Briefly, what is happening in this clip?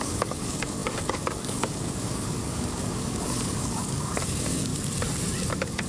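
Noodles and greens sizzling on a flat steel griddle, with scattered clicks and scrapes of a metal spatula against the pan, over a steady background of street noise.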